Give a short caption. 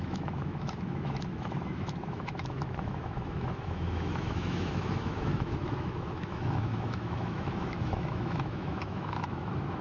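Street traffic noise: a motor vehicle's engine runs steadily under a constant hiss, with many small clicks and knocks from handling.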